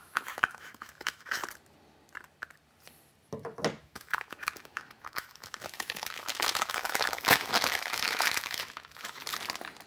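Clear plastic wrapping crinkling and tearing as a spool of 3D-printer filament is unwrapped by hand. It starts as scattered crackles, then about halfway through becomes denser, louder crinkling.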